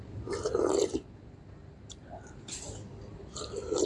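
A man slurping broth off a spoon: a loud slurp about half a second in, then shorter slurps near three seconds and near the end.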